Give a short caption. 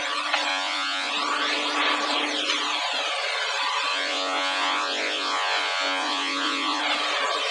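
Steady drone of a heavy machine's diesel engine, the tracked excavator working a lift, with a humming tone that drops out for a moment several times. The whole sound has a sweeping, warbling quality and no deep bass.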